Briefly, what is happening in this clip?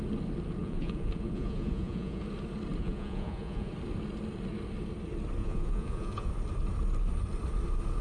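Steady rushing and rumbling of a bicycle in motion: wind on the microphone and tyres on the path.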